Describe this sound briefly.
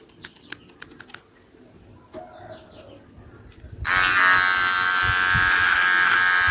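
Scissors snipping beard hair in quick, faint clicks.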